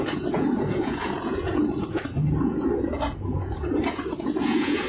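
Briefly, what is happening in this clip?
Fireworks display: a dense, continuous rumble of bursting shells, broken by many sharp cracks.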